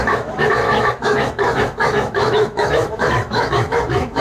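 Piglets squealing loudly, one squeal after another in quick succession.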